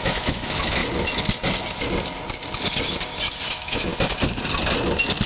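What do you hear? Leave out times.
Plastic squeeze bottle laying pancake batter onto a hot griddle: a dense, irregular crackling and clicking of sputtering batter and sizzle.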